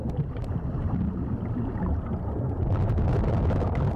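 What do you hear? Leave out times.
Scuba diver's exhaled bubbles from a regulator, recorded underwater.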